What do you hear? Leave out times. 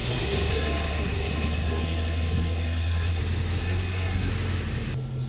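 Pickup truck engines running steadily in two shots.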